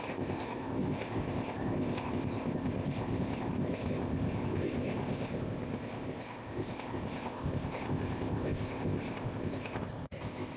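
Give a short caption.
An Indian Railways express, an electric locomotive with LHB coaches, passing at speed.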